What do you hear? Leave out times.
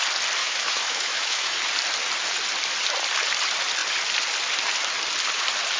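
A dense mass of fly maggots wriggling against one another and through sawdust, making a steady fine crackling rustle of many tiny clicks.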